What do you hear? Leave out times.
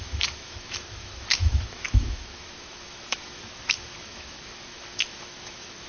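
Close-miked chewing of food, with scattered sharp mouth clicks and two short clusters of low thuds.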